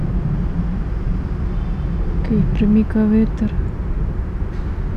cemetery, shirakawa, tokyo - wooden sticks, moved by wind